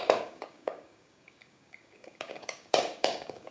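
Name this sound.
knife cutting plastic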